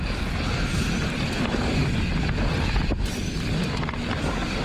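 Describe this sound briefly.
Mountain bike ridden along a dirt trail: a steady, noisy rumble of tyres and air.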